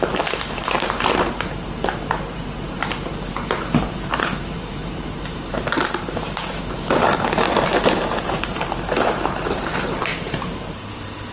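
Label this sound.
packet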